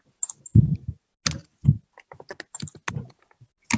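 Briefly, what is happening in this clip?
Typing on a computer keyboard: a run of irregular keystroke clicks.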